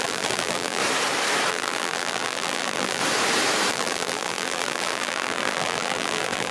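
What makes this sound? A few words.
waves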